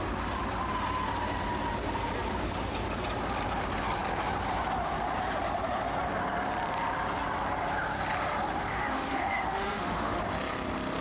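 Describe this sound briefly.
A field of Ford Crown Victoria V8 stock cars running together round a dirt oval, their engines rising and falling in pitch as they go through the turns.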